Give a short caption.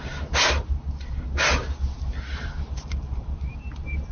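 Three short scraping noises from hand tools being handled at a bolted steel base plate, over a low steady rumble.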